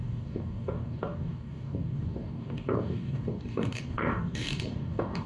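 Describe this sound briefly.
Nylon zip tie being threaded and pulled tight on a quadcopter's plastic frame plate: scattered light clicks and rattles of plastic being handled.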